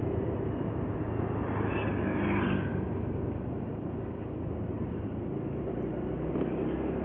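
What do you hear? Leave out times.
Motorcycle being ridden along a street: a steady low engine hum under a constant rush of wind and road noise.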